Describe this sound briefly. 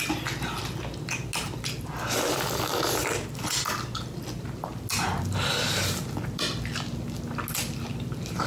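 Boiled corn on the cob being bitten and chewed close to the microphone: irregular crunching bites and chewing, some sharper clicks among them.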